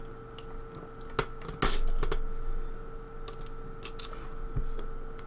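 Small metal clicks and ticks of tweezers working lock pins and springs out of a pin-tumbler lock cylinder, with one sharp click about one and a half seconds in.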